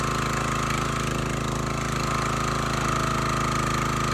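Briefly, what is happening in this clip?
Gas engine of a Black Diamond log splitter starting.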